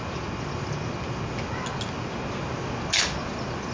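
Aluminium pocket trowel blade being worked free of its handle by its release button: a few faint ticks, then one sharp short click about three seconds in as the blade comes out.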